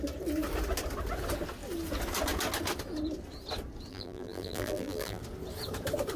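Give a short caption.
Many domestic pigeons cooing together in a loft, a continuous low warbling.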